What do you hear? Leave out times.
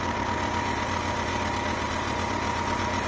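Band sawmill's pull-start gasoline engine idling steadily, not cutting, with a steady high whine over an even low hum.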